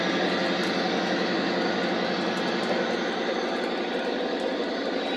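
Model train passenger cars rolling past on the track: a steady rumbling whir of small metal wheels on rail, easing slightly toward the end.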